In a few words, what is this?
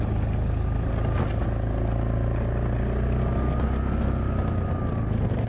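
ATV engine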